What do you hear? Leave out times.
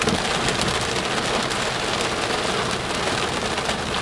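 Heavy rain pelting the windshield and roof of a moving car, over the steady hiss of tyres on a wet highway.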